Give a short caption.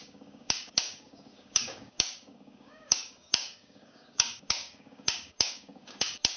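Ratchet torque wrench clicking on its back-strokes while a cylinder-head stud nut is wound down, as the studs are brought up to 60 ft-lb in the tightening sequence.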